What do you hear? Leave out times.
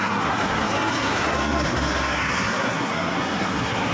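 Road traffic passing close by.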